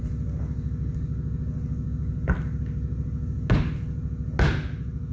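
Steel tire irons striking a truck tire's steel wheel rim as the bead is levered over it by hand: three metal strikes, the last two loudest and about a second apart, with a short ring. Under them a steady low machine hum.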